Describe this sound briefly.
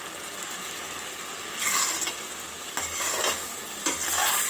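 Jaggery, coconut and chana dal filling bubbling and sputtering in a stainless steel kadai as it cooks down and thickens.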